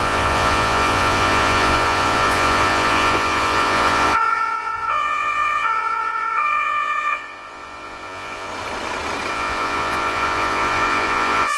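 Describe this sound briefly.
German fire engines' two-tone sirens (Martinshorn) alternating high and low.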